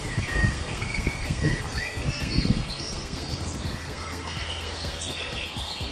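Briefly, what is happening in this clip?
Small birds chirping and twittering outdoors.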